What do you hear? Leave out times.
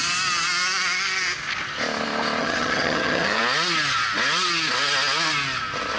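Motocross bike's engine revving hard and shifting up through the gears, the pitch climbing in repeated sweeps that drop at each shift and climb again, over a steady rushing hiss.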